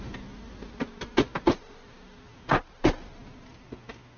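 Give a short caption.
Handling noise from a laptop power adapter and its plug being picked up and plugged in: a handful of separate sharp clicks and knocks.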